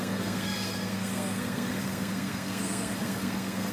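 Steady low machine hum at one constant pitch, with a few faint high chirps about every second and a half.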